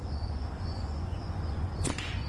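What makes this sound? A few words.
air rifle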